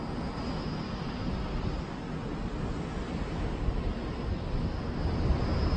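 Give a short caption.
Wind rushing over the camera microphone of a downhill skier, with the skis running on groomed snow.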